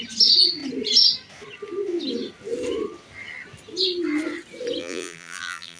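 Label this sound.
rooster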